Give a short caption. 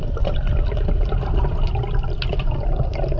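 Underwater sound picked up by a submerged camera.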